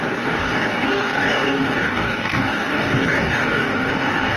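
Steady quiet outdoor background noise with one sharp click about halfway through.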